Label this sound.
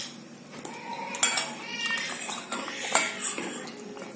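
spoon and bowl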